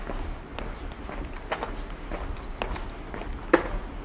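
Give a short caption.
Footsteps walking at a steady pace on a paved stone street, a continuous run of light steps.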